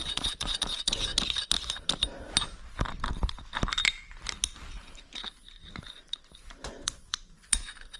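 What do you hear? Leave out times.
Handling noise from a metal flashlight being fiddled with while it keeps failing: irregular clicks, knocks, scrapes and small rattles from hands on the metal body and nearby gear.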